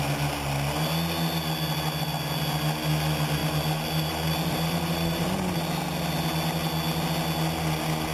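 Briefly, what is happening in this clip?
Quadcopter's motors and propellers heard from a camera mounted on the craft: a steady buzzing hum with a high whine over it.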